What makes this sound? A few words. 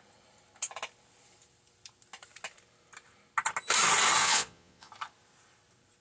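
cordless drill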